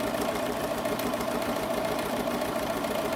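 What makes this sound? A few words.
sewing machine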